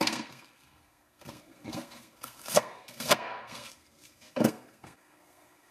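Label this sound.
knife chopping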